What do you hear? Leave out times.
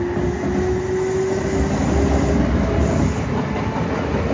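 Kintetsu 8600 series electric train running.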